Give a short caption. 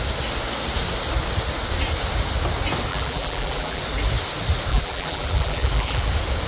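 Steady outdoor background noise: a low, uneven rumble under a constant hiss.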